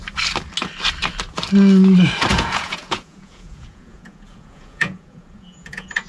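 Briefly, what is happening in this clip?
Scattered light clicks and knocks of hands handling multimeter test leads and wiring at a gas furnace's control board.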